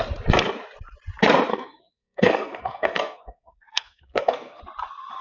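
Consumer aerial fireworks going off: about seven sharp bangs, each fading quickly. From about four and a half seconds a steady whistle with hiss joins in.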